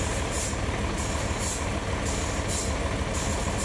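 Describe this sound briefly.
A heavy machine running steadily with a low rumble.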